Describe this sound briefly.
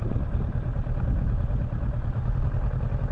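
Kawasaki Versys 650's parallel-twin engine running as the motorcycle is ridden, its pitch rising and falling a few times with the throttle, over a steady rush of wind on the microphone.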